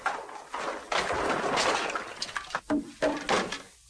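Rummaging noises: about a second and a half of rustling and clattering, then a few separate knocks and thuds, as things in a bedroom are pulled about and searched through.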